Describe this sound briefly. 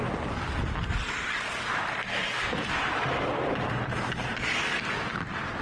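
Ice-hockey skate blades scraping and carving on the ice, with several sharp clacks of sticks and puck scattered through.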